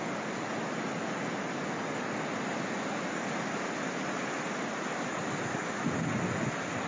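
Ocean surf breaking and washing up the beach in a steady rush.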